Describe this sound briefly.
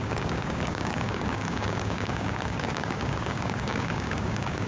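Steady rain falling, an even hiss of many small drops.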